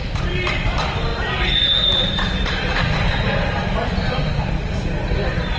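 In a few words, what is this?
whistle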